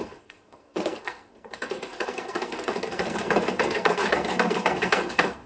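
A metal spoon stirring a tall glass of blended iced coffee, clinking rapidly against the glass. There are two short goes near the start, then a steady run of about three and a half seconds.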